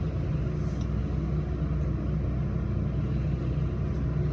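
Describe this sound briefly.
Passenger elevator travelling between floors: a steady low hum and rumble from the moving car and its drive.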